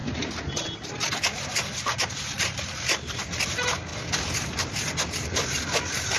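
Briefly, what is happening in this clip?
An engine running steadily, with tools scraping in wet concrete over it.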